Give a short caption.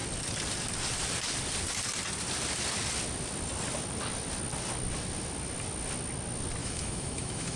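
Leafy shrub branches rustling and scraping as they are worked through and cut with long-handled loppers, in irregular bursts.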